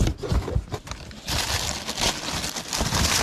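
Cardboard box flaps being opened and handled, with short knocks and scrapes. From about one and a half seconds in, the plastic wrapping around a new printer crinkles steadily as hands reach into the box.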